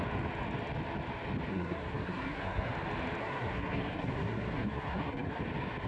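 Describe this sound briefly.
Airbus A320 jet airliner's twin engines running at taxi power, a steady rushing hum that holds level throughout, with wind buffeting the microphone.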